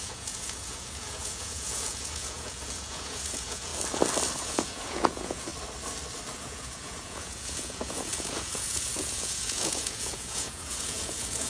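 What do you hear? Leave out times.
Homemade white flare of potassium nitrate, sulfur and flake aluminium burning with a steady hiss.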